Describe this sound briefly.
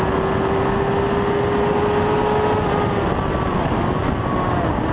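1000cc Suzuki superbike engine at racing speed, heard from an onboard camera.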